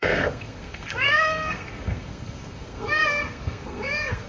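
Domestic cat meowing three times, about a second apart, each call rising and then falling in pitch.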